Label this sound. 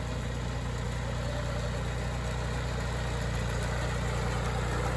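tractor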